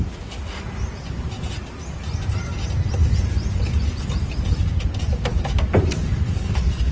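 Outdoor background of a low steady rumble, with small birds chirping faintly through the middle and a couple of light knocks about five and a half seconds in.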